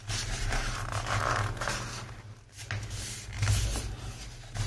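Paper sheets being folded by hand into fan pleats and pressed into tight creases: faint rustling and rubbing of paper, with a few short scrapes.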